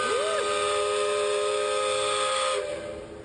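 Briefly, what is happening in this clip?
Steam tug's chime whistle sounding a chord of several notes at once.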